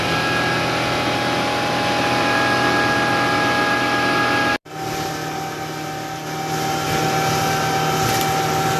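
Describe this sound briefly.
Motorboat engine running steadily under way, with water rushing past the hull.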